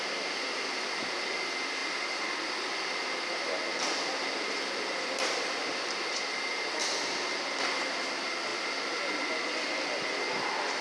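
Badminton rally: four sharp racket strikes on the shuttlecock, the first about four seconds in and the last a little after eight seconds, over steady fan noise with a faint high tone.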